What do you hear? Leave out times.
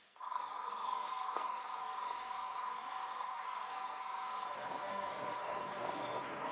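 Compressed air hissing through a model Stuart S50 steam engine as it turns over on air for its first run, assembled without gaskets or gland packing.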